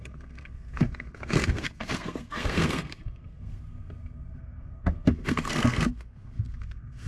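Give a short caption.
Groceries being handled and packed into a car's portable fridge: plastic grocery bags rustling, with many knocks, thunks and scrapes of packages being set down and moved.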